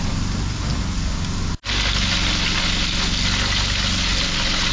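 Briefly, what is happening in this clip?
Frog legs deep-frying in a basket of hot oil on a camp stove.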